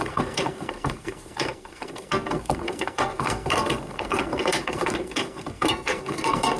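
Screwdriver tightening the mounting screws of a CPU cooler bracket, a run of irregular metal clicks and scrapes.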